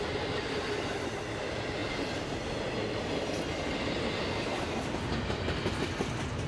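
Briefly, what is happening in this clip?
Double-stack intermodal freight train rolling past at speed: a loud, steady rumble with the clickety-clack of its wheels on the rail, and a high wheel squeal that comes and goes.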